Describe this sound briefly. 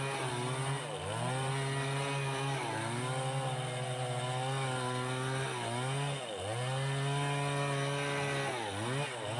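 Stihl two-stroke chainsaw running at high throttle while cutting into wood.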